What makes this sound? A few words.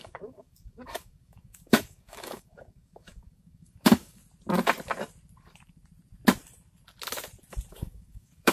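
harvesting chisel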